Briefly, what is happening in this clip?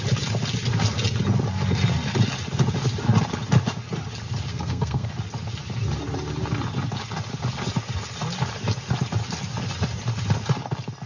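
Hoofbeats of a galloping horse and moving cattle on dry ground.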